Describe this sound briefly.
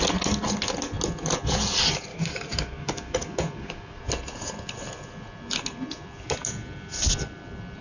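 Plastic courier mailer bag being handled and torn open by hand.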